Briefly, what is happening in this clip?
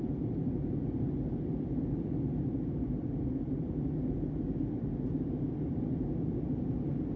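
Steady, loud cabin rumble of a jet airliner in flight: engine and airflow noise heard from inside the passenger cabin, even and unbroken throughout.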